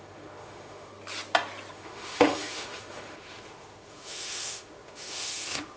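Two light knocks, then hands rubbing a freshly glued sheet of paper flat against a white board, a few swishing strokes each lasting about half a second to a second.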